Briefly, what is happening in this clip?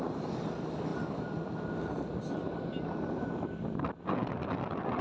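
Motorbike riding along a road: wind rushing over the microphone together with engine and tyre noise, with a thin steady whine.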